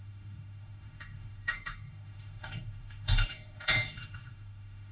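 Metal parts of a cavity filter clinking and tapping as the lid and coil boards are worked during desoldering: about six sharp clicks, the loudest two about three and four seconds in, one with a short metallic ring and a dull knock.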